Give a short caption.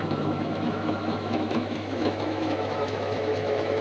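TT-scale model train running on the layout: the small electric motor and gearing whir steadily.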